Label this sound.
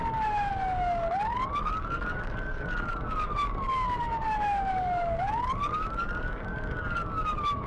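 siren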